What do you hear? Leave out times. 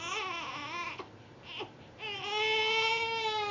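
Seven-week-old baby crying in fussy wails.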